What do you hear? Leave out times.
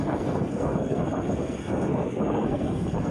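Turboprop engines of an ATR 72-600 running on the ground during engine start.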